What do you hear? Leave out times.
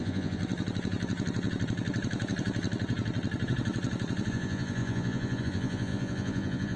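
Rice combine harvester's engine running steadily at idle while the machine stands still, an even hum with no revving.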